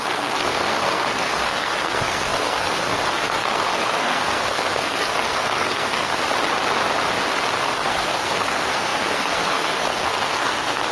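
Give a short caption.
Heavy rain falling steadily onto standing water and leaves, an even, unbroken hiss.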